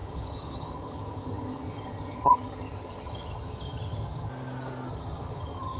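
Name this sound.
rotary tool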